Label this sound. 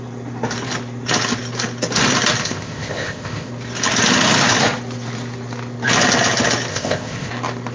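sewing machine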